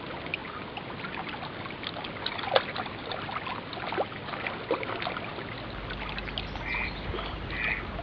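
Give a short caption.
Small waves lapping and splashing against the lake shore, a steady wash of water full of little irregular splashes.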